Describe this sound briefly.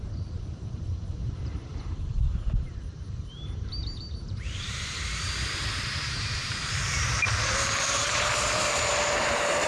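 Electric ducted fan of an E-flite F-16 RC jet spooling up for takeoff.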